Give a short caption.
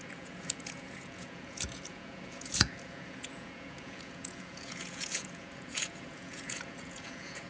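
Eating at the table: a metal fork clicking against a plate and mouthfuls of salad and vegetables being chewed.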